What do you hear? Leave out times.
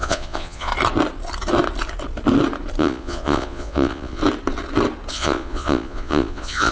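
Hard clear ice being bitten and chewed close to the microphone.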